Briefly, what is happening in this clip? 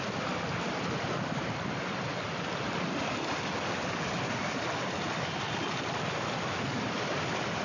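Wind rushing over the microphone, with water lapping along the waterfront.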